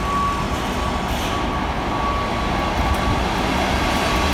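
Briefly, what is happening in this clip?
A Class 59 diesel freight locomotive with its two-stroke EMD V16 engine passes at speed hauling freight wagons, the engine and the wheels on the rails rumbling.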